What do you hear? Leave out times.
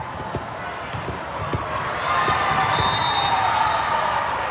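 Busy hall of many volleyball courts: balls bouncing and thudding on the floors under the chatter and calls of players and spectators.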